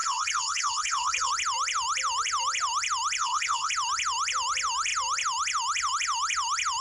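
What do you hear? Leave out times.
HOMSECUR LD02-4G burglar alarm sounding its siren in a loud, fast, steady warble, set off by the SOS panic button on the remote control.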